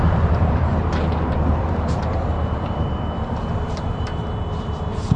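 Pickup truck engine idling with a steady low rumble, with a few light clicks over it and a faint high steady tone starting about halfway.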